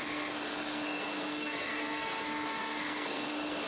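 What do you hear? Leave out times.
Sherwood drum sander running steadily with its dust extraction, a constant whir with a steady hum, while an end-grain chopping board is fed through on the conveyor belt.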